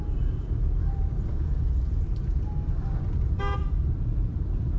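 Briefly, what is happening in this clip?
Steady low rumble of a vehicle travelling on a road.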